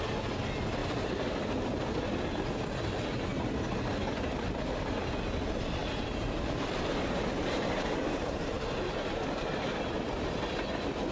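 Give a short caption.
Freight cars of a long CSX train rolling past at speed.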